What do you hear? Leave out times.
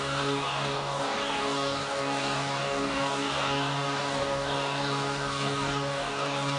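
Lawn Works 40V battery-powered push mower running steadily, its electric motor and blade humming as it cuts grass.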